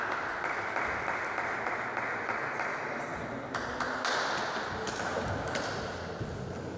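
Table tennis rally: the celluloid-type ball clicking off rubber bats and the table about three times a second, with a louder hit about three and a half seconds in, after which the clicks thin out.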